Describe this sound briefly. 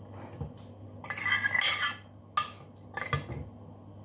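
Metal spoon and fork clinking and scraping against a plate in irregular light taps.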